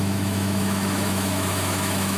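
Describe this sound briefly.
Kubota DC-70 combine harvester running steadily as it cuts rice.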